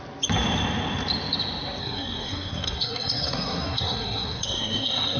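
Basketball shoes squeaking sharply on a hardwood court, with a ball bouncing, in a large sports hall.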